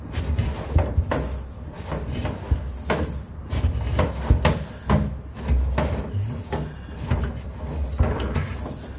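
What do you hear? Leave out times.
Irregular knocks and rattles, with a low rumble underneath, as a sewer inspection camera's push cable is fed down a drain line.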